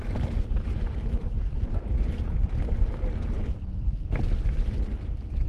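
Mountain bike rolling fast down a dirt trail, heard through a handlebar camera: a steady low rumble with rattling knocks from the bumps. The camera gimbal adds an awful vibrating sound.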